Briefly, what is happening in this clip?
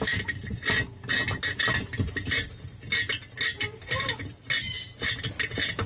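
Ratchet wrench clicking in quick runs as it backs out the chainsaw's muffler bolts, with clinks of metal tools and parts.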